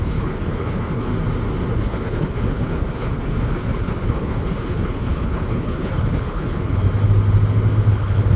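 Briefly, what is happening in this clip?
Car engine and road noise heard from inside the cabin as the car drives.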